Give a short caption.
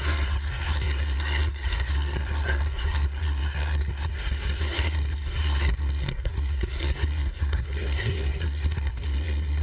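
Steady, loud low rumble of wind and road noise picked up by a camera mounted on the handlebars of a road bike descending at speed.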